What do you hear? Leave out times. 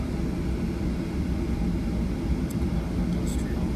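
Cabin noise inside a Boeing 737 jet airliner rolling along the runway: the steady sound of the jet engines over a deep rumble from the wheels and airframe.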